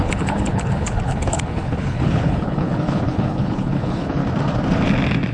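1960 Vespa scooter's single-cylinder two-stroke engine running as it is ridden, a steady low rumble, with a brief run of sharp clicks and rattles about half a second in.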